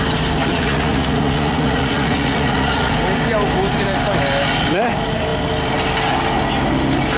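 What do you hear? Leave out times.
A heavy vehicle engine idling steadily, with a low, unchanging hum.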